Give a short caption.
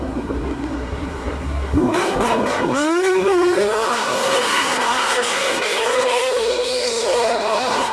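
Ford Mustang V8 in a burnout.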